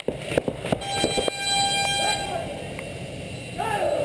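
A few sharp knocks and handling bumps on the camera, then one long horn blast lasting about a second and a half. Voices are heard around it.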